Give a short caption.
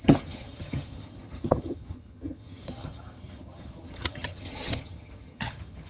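Packaging being handled: rustling of cardboard and foam with a few short knocks.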